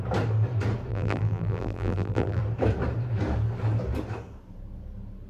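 LG DirectDrive front-loading washing machine turning its drum with a small load, the laundry knocking about twice a second over a low motor hum. The drum stops about four and a half seconds in, leaving a quieter hum.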